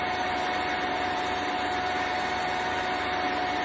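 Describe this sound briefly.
Electric stand mixer running at a steady speed, its beaters mixing egg yolks into cake batter, with a steady motor whine.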